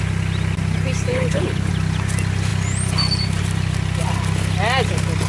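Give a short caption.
Outdoor field ambience.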